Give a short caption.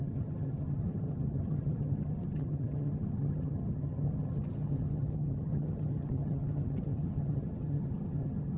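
Car engine and tyres on a snow-covered road heard from inside the cabin, a steady low rumble.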